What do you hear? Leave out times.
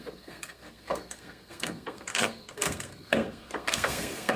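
Plastic interior pillar trim being handled and pushed into place against the headliner.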